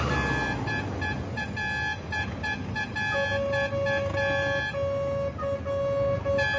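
Vehicle horns honking in rapid, repeated short blasts over engine noise. A higher-pitched horn honks until about four and a half seconds in, and a lower-pitched horn joins about three seconds in and keeps honking to the end.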